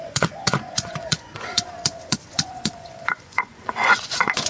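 Stone pestle pounding ginger and garlic on a flat stone grinding slab (shil-nora): sharp stone-on-stone knocks, about three a second, then a rough grinding scrape near the end as the stone is worked over the paste.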